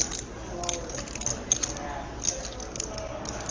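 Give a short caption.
Poker chips clicking and clacking in quick, irregular runs as players riffle and stack them at the table.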